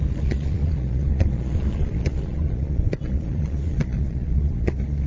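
Steady low rumble of wind buffeting the microphone, with a sharp click about once a second.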